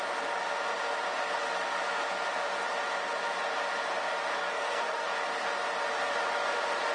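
Metal lathe running steadily, turning a rifle barrel while its muzzle is cut to an 11-degree target crown; a constant hum of several steady tones over machine noise.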